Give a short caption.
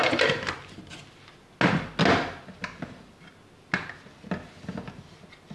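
Irregular knocks and clatter of a stainless-steel mixer-grinder jar full of dried eggshells being handled and seated onto the mixer base, the shells shifting inside.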